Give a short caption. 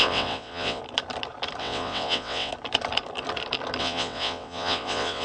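Plastic yarn ball winder spinning as yarn winds onto it into a cake, its mechanism giving a fast, dense clatter of clicks.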